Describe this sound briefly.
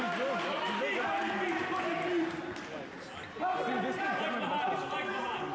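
People's voices talking and calling out in a large gym, several voices overlapping.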